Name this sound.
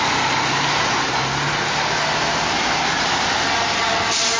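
fire truck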